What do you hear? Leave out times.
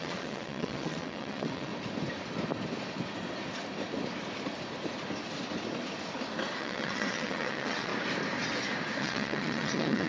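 Freight train rolling past.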